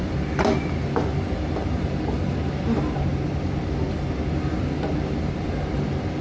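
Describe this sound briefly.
Wooden spatula stirring boiled eggs through thick onion-tomato masala in a nonstick frying pan.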